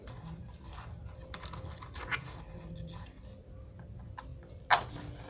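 Small clicks and scrapes of a matchbox being handled, then a match struck about five seconds in: one sharp scrape and a brief hiss as the head flares.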